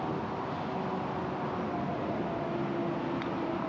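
Steady outdoor background noise, like nearby road traffic, with faint humming tones. A faint tick about three seconds in as a putter strikes a mini-golf ball.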